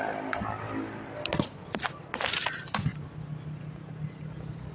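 Ripe vanilla beans being snapped off the vine by hand: a quick cluster of sharp snaps and crackles about one and a half to three seconds in.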